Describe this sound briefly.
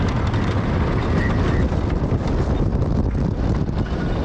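Wooden roller coaster train running along its wooden track: a loud, continuous rumble and clatter from the wheels on the rails.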